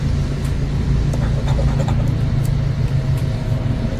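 A steady low background hum, like a motor running, with a few faint light scratches of a coin on a scratch-off ticket.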